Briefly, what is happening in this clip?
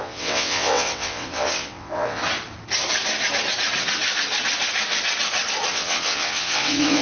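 Hand sanding of a plastered wall with a sanding pad: scratchy, rapid back-and-forth strokes. A few short strokes come first.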